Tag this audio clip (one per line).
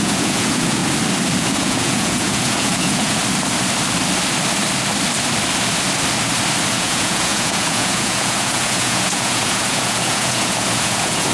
ambience
ambient
field-recording
lightning
nature
outdoor
rain
rainstorm
storm
thunder
thunderstorm
weather
wind